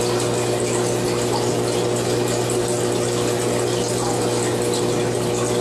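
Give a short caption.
Steady hum of running aquarium equipment with a constant trickle of water, and a few faint small splashes and ticks from a tilapia being dunked by hand in a plastic tub of water.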